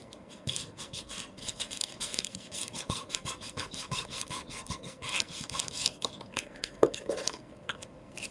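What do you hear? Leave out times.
Playing cards being handled and worked by hand on a cutting mat: scattered light clicks and rustles.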